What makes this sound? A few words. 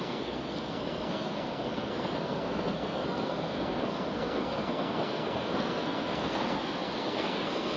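ocean waves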